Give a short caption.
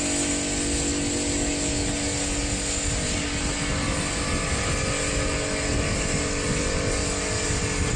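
Pressure washer running steadily while its jet hisses against the ribbed steel roof sheets, with a few sharp ticks.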